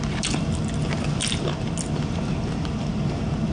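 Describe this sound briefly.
A person chewing a mouthful of burger close to the microphone, with a few soft wet mouth clicks over a low steady hum.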